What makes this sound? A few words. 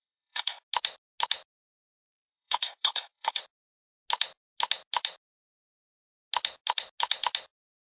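computer mouse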